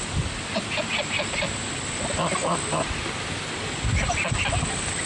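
Domestic geese honking in short, quick calls, coming in three runs over a few seconds.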